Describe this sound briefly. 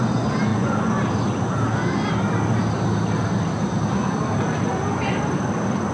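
Outdoor background of indistinct, murmuring voices over a steady, high-pitched insect drone.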